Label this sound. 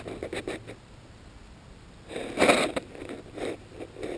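rustling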